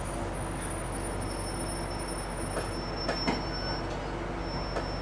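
Steady running hum of a KiHa 220 series single-car diesel railcar, heard from its cab as it creeps along a station platform to a stop. A few short, sharp knocks come through: one at the start, two close together about halfway, and one near the end.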